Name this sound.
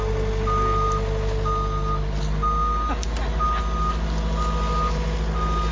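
skid steer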